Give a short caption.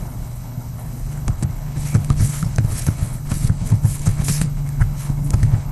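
Computer keyboard being typed on.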